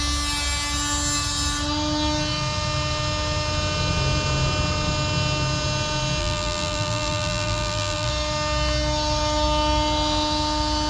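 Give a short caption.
Compact cordless angle grinder running with a steady whine.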